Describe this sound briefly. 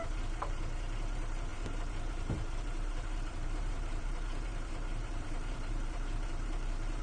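Truck engine idling steadily, heard from inside the cab.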